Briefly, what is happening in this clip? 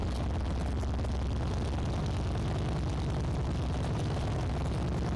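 Harley-Davidson Dyna Wide Glide's V-twin engine idling steadily, so loud that the recording is pinned at full level.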